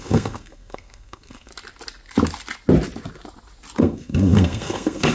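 Cardboard and plastic packaging being handled: short crinkles and rustles, with a sharp snap about two and a half seconds in.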